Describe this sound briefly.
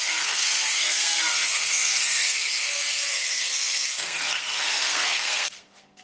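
Angle grinder with a cut-off disc cutting through steel pipe: a loud, steady grinding hiss with the motor's whine wavering under load.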